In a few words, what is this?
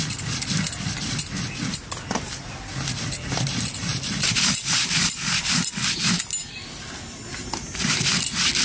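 grinding stone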